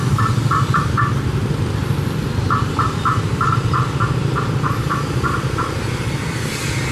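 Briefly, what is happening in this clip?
A nearby motor vehicle engine hums steadily and slowly fades away.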